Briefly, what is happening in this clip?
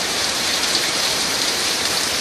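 Steady rain, an even hiss of falling drops that does not let up.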